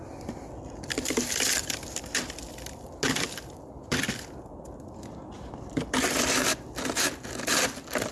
Sound effects > Objects / House appliances
Someone shovelling snow.